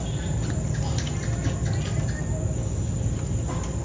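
Crickets and other night insects chirping faintly over steady low background noise, with a few faint clicks.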